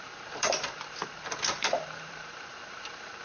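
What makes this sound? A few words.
ignition key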